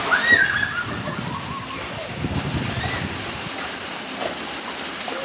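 Heavy rain pouring onto a flooded concrete rooftop: a steady hiss of falling water and splashing. A brief high voice cuts through about half a second in.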